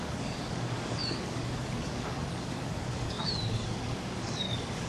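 Wind blowing outdoors, with small birds chirping: short falling chirps about a second in and twice more in the second half.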